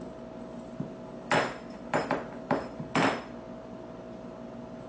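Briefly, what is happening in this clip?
Glass mixing bowl knocking and clinking as it is handled while being greased with shortening.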